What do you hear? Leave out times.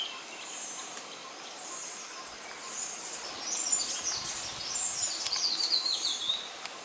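Tropical rainforest ambience.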